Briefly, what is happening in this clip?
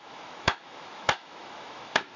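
Hand hammer striking repeatedly in a steady rhythm, each blow a sharp knock with a short ring.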